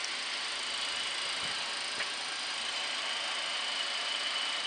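Steady flight-deck hum of a parked Boeing 737-800, from air-conditioning and equipment cooling fans, with a faint high whine and a couple of soft clicks.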